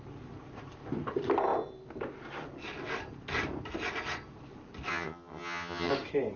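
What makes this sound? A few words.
metal file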